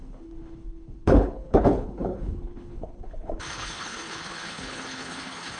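A wok clatters as it is set down on a gas hob, then a small electric blender starts about three and a half seconds in and runs steadily, grinding toasted spices with a little added water into a smooth paste, before cutting off suddenly.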